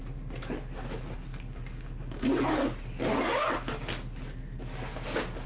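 Zipper on a Jack Wolfskin Freeman 65 backpack's stowable harness cover being pulled shut in two strokes, about two and three seconds in, with a shorter rasp near the end and fabric rustling between.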